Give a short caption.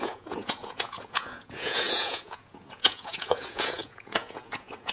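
Close-miked sucking and slurping of marrow out of a braised marrow bone.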